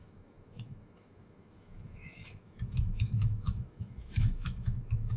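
Typing on a computer keyboard: quick runs of keystrokes, each a short click with a dull thump, starting about three seconds in after a quiet stretch with a few faint clicks.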